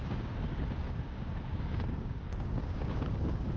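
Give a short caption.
Wind rumbling loudly and steadily on the microphone of a camera mounted outside a moving car, with the car's road noise underneath.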